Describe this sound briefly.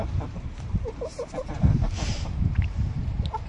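Italian-breed chickens clucking.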